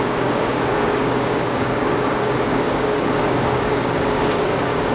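Cube van's engine and road noise heard from inside the cab while driving at a steady speed, a constant roar with a steady drone.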